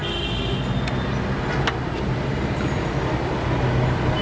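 Roadside traffic: a steady low engine rumble from vehicles, with a brief high tone near the start and a single sharp click about two seconds in.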